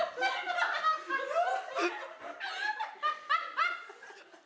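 Laughter and chuckling in response to a joke, in short bursts that die down near the end.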